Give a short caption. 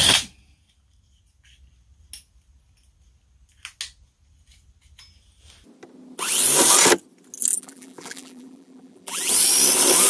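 Cordless drill boring ventilation holes through a corrugated plastic (coroplast) body panel, in three short runs.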